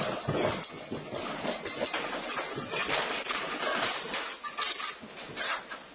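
A house rattling and creaking as an earthquake shakes it: a dense, continuous clatter of small knocks, creaks and clinking that starts suddenly.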